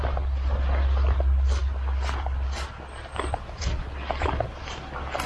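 Footsteps of a person walking on a grassy woodland track, about two steps a second, over a steady low rumble that fades about halfway through.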